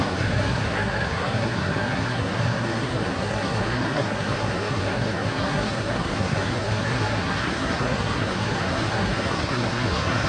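Airbus A380 on the ground with its engines running: a steady, loud jet rush with a faint high whine.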